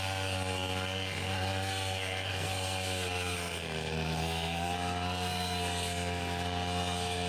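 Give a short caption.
Backpack brush cutter engine running steadily at high revs while it cuts tall wet grass.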